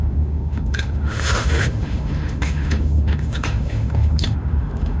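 Metal spoon scraping and crunching through icy ramune-soda shaved ice in a plastic cup: a few faint crunchy scrapes and light clicks, the longest about one and a half seconds in.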